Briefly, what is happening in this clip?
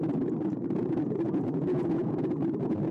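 Scuba breathing heard underwater.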